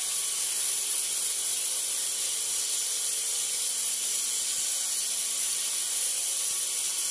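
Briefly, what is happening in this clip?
Band sawmill blade cutting through teak, a steady high-pitched hiss of the running band in the wood.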